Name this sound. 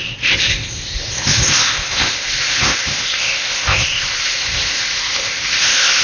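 grill sizzle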